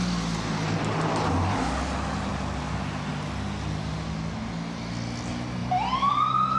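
The Detroit Diesel engine of a 2017 Pierce Enforcer fire engine idling steadily. About five and a half seconds in, the truck's siren starts, quickly rising in pitch as it winds up into a wail.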